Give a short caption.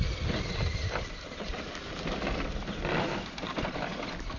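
Radio-controlled crawler truck's small electric motor and gears whining steadily as it creeps over a dirt trail, with a few knocks from the tyres and chassis on the ground.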